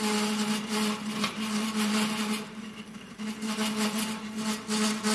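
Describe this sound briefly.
Centre lathe running with a steady motor and gear hum while a wide parting tool is hand-fed into the turning workpiece to cut a square groove, at the reduced spindle speed used to avoid chatter.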